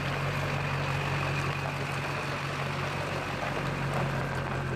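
Duramax turbodiesel pickup idling steadily, a constant low engine hum under an even hiss.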